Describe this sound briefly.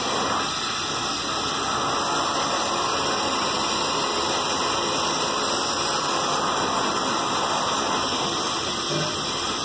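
Gas welding torch flame hissing steadily while a metal lota (water pot) is being welded.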